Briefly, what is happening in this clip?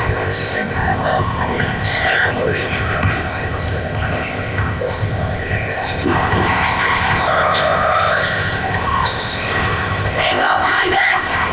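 Live basketball game sounds in a gym: a basketball bouncing on the hardwood court while players and spectators call out. The sound echoes around the large hall.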